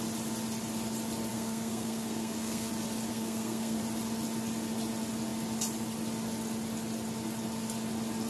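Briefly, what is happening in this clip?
Steady hum of a running kitchen appliance motor, one strong low tone with fainter higher tones above it, and a few faint clicks scattered through.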